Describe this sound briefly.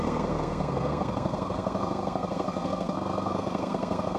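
Yamaha WR250F's 250 cc four-stroke single-cylinder engine on low-speed throttle over rocks, revving up and falling back again and again.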